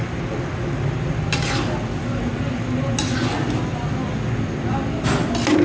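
A metal spatula scrapes and knocks against an aluminium wok while turning a pan of sticky fried rice. There are a few separate scrapes, and a louder ringing clank near the end.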